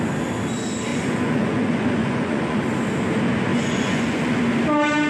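Passenger train running alongside the platform, with a steady rumble of coaches and wheels. About five seconds in, a short horn blast sounds.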